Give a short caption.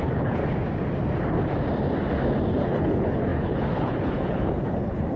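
Wind buffeting the microphone of a camera worn by a snowboarder riding fast through powder, a loud, steady, deep rush.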